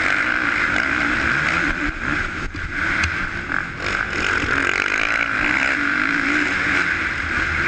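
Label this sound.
dirt bike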